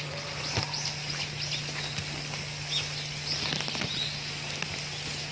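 Small birds chirping: many short, high, falling notes repeated again and again. Sharp taps about half a second in and twice near the end. A faint steady low hum underneath.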